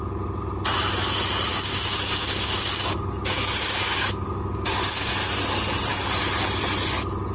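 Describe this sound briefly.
Fengda starter airbrush spraying paint in bursts.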